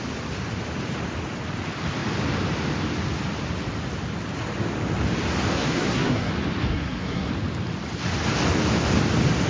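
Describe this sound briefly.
Small sea waves breaking and washing up a pebble beach.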